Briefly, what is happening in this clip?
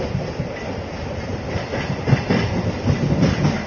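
Train running on rails, heard from inside a passenger coach through an open barred window: a continuous running noise with the wheels clattering irregularly over the rail joints, louder in stretches.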